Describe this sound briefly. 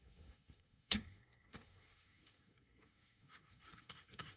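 Keys jangling and handling knocks in a Cessna 172 cockpit while the engine is still off.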